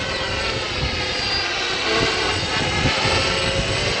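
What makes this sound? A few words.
drone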